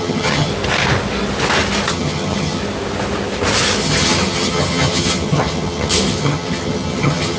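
A few scattered knocks and clicks of kitchen items being handled, the loudest right at the start and another sharp one about one and a half seconds in, over a faint steady hum.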